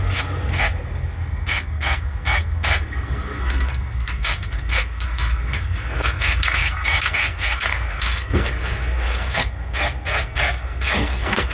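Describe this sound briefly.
Aerosol spray paint can hissing in many short puffs.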